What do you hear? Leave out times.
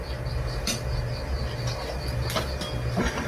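A few sharp clicks of a spoon and chopsticks against ceramic bowls and dishes while eating.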